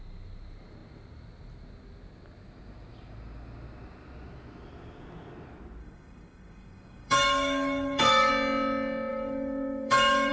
knaphoscheid, church, bells
At the Saint-Michel church in Knaphoscheid. The ambience of the small town followed by the one o clock bells and a car passing by.
Knaphoscheid, Kirche, Glocken
Bei der St. Michel-Kirche in Knaphoscheid. Die Umgebung der kleinen Stadt gefolgt von der 1-Uhr-Glocke und einem vorbeifahrenden Auto.
Knaphoscheid, église, cloches
À l’église Saint-Michel de Knaphoscheid. L’atmosphère de la petite ville suivie du carillon de 13h00 et d’une voiture qui passe.
Project - Klangraum Our - topographic field recordings, sound objects and social ambiences
Eschweiler, Luxembourg